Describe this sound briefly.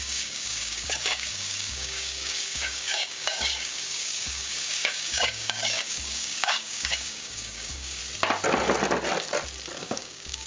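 Rice stir-frying in a metal wok.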